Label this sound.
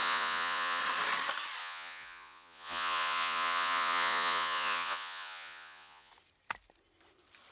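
chainsaw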